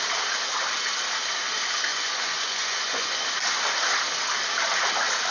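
A Canada goose splashing in a bathtub, dipping under and thrashing in the water over a steady rush of water. The splashing is heaviest about three and a half to five seconds in.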